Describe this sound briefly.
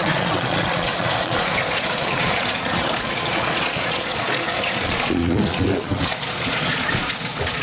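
Bathtub tap running, a steady stream of water splashing into the tub and over the kitten being rinsed under it.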